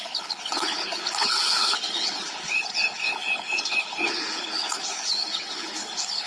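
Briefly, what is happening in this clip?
Small songbirds singing: runs of quick, high, repeated notes.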